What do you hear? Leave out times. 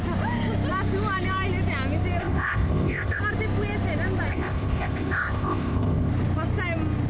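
Young women's voices chattering and laughing over the steady low drone of a moving three-wheeled rickshaw, heard from inside its cabin.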